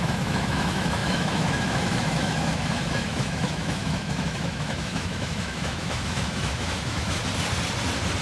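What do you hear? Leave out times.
Freight train of open gondola wagons and covered hopper cars rolling past close by: a steady rumble and clatter of steel wheels on the rails.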